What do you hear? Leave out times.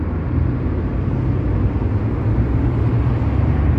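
Steady low rumble of motor-vehicle noise.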